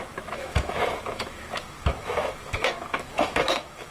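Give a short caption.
Scotch ATG adhesive tape gun being run across the back of a paper panel, its mechanism rattling and clicking as it lays down adhesive, with paper rustling as the pieces are handled.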